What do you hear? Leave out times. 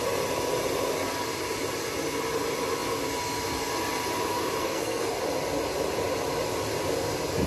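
Handheld hair dryer blowing steadily, drying a freshly bathed puppy's coat.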